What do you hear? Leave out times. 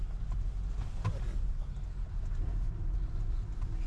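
Mahindra Scorpio-N 4x4 driving on a rough off-road mountain track: a steady low rumble of engine and tyres, with a few short knocks.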